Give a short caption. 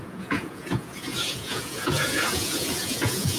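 Football being dragged and tapped with the sole and inside of the foot on artificial turf, a string of light, irregular knocks.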